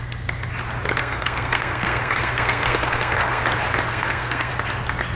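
A small congregation applauding. The clapping swells about a second in and dies away near the end.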